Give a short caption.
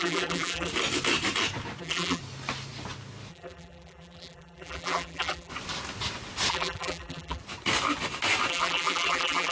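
Hacksaw blade sawing through cured fibreglass cloth and resin.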